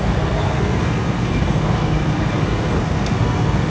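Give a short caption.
Fire trucks' diesel engines running steadily with a constant low hum as their pumps feed the aerial ladder's water stream.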